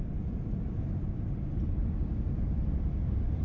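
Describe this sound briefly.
Steady low rumble of a car driving on the highway: engine and tyre noise with no breaks.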